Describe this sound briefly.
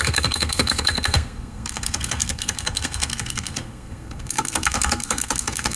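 Fast typing on a Razer BlackWidow V3 Mini with Razer Green clicky mechanical switches, giving rapid sharp clicks. Half the keyboard has PBT keycaps and half has ABS Phantom keycaps, so the two halves sound slightly different.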